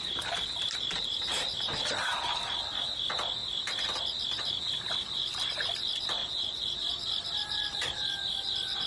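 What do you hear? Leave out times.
Night chorus of crickets trilling steadily in a fast, even pulse, with short frog calls now and then and a few scattered clicks.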